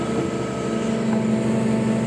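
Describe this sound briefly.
Excavator's diesel engine and hydraulics running steadily, the hum swelling and easing as the bucket works, while it places boulders at a culvert.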